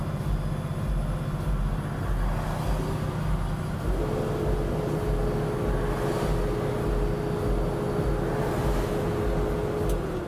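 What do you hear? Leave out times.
Steady road and engine noise inside a truck cab at highway speed, a low rumble with tyre roar.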